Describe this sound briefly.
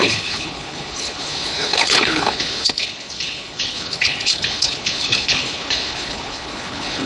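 Rustling and clatter of food items and packaging being handled and packed by gloved hands.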